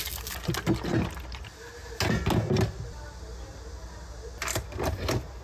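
Food packaging being handled: soy milk cartons and paper packets knocking and rustling in three short clusters of clicks and rustles.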